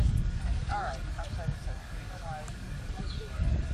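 Indistinct voices talking at a distance, over a steady low rumble.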